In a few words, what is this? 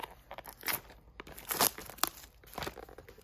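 plastic wrap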